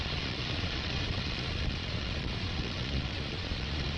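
Steady rushing noise over a low hum as an X-15 rocket plane slides along a dry lakebed on its landing skids.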